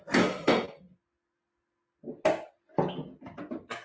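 Kitchen utensils and dishes knocking and clattering as a counter is cleared after cooking, with a sharp knock about two and a half seconds in followed by a quick run of smaller knocks.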